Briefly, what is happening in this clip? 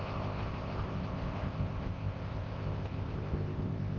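Mercedes-Benz coach's rear-mounted diesel engine idling steadily with its engine hatch open. By the owner's account the engine is still not healthy and lacks power on steep climbs.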